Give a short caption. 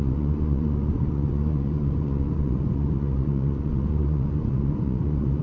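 Steady cabin noise inside a Boeing 737 MAX 8 in flight: a low rumble of airflow and its CFM LEAP-1B engines, with a faint steady hum.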